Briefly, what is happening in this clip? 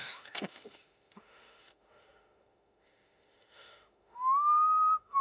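A person whistling a short phrase: a rising note held briefly.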